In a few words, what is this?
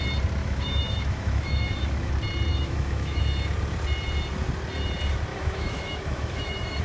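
forklift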